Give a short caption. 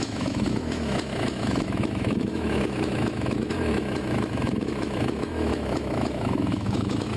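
Yamaha YZ250 single-cylinder two-stroke engine idling steadily with a ticking noise. The owner, new to two-strokes, does not know if it is normal and has heard it could be the power valve or a sign that it needs a new top end.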